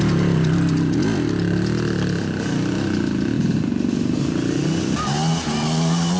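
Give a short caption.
Classic enduro motorcycle engines revving up and down as the bikes ride past one after another on a muddy trail. The engine note keeps rising and falling.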